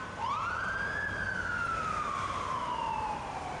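Siren of a Magen David Adom mobile intensive care ambulance responding: one wail that rises quickly about half a second in, then falls slowly over about three seconds, over a low rumble of traffic.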